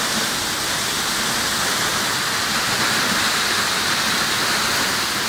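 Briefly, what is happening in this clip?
A tall waterfall pouring down a steep rock face: a steady, even rush of falling water.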